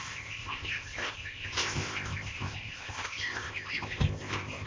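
A flock of chickens calling continuously, many short high chirps overlapping one another, with a few brief scrapes of a hand tool working through the coop's floor litter.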